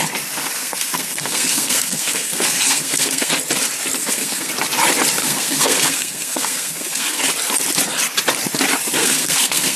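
Yeti SB4.5 full-suspension mountain bike rolling fast down a rocky trail: tyres crunching over rock and loose dirt, with irregular knocks and rattles from the bike as it drops over ledges and stones.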